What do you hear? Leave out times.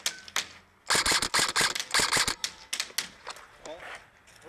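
Airsoft guns firing: a few single shots.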